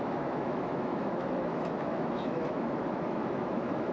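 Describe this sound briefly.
Steady roar of a Boeing 777-300ER airliner cabin in flight: engine and airflow noise.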